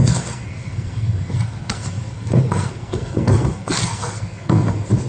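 Hands kneading and pressing a raw chicken piece into dry seasoned flour on a stainless steel tray to coat it: soft, irregular pats and knocks with a faint rustle of flour.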